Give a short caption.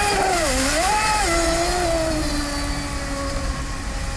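High-pitched whine of a radio-controlled speed boat's Leopard 5692 1340kv brushless motor, rising and falling in pitch as the throttle is opened and eased off.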